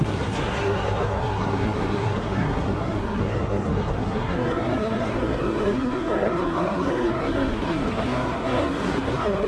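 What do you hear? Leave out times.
Motorboats passing on a river, a steady mix of outboard engines running and water rushing.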